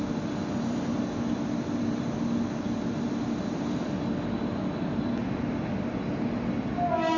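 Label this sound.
train horn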